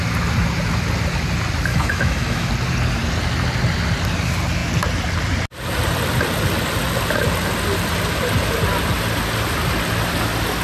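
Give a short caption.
Steady rush of water from a small creek flowing over rocks.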